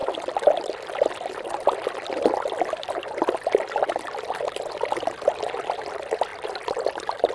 neoscenes: Mint Wash tributary snow melt
AZ, USA